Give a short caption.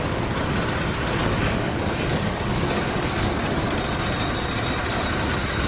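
A 420cc Predator single-cylinder four-stroke engine running steadily, driving the amphibious ATV boat along under its own power.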